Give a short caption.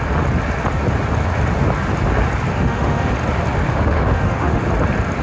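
Steady road traffic noise with wind on the microphone, heard from an e-bike riding beside an interstate highway.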